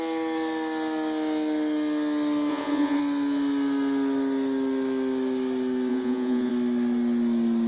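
Kawasaki ZX-10R's inline-four engine and rear wheel, spinning on a rolling-road dyno, winding down slowly with the throttle closed after a run. It makes one steady, siren-like tone that falls gradually and evenly in pitch throughout.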